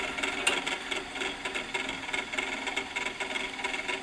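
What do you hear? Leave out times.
Antique clockwork spit-roaster (tourne-broche) running: its gear train turns with a steady mechanical whirr and rattle.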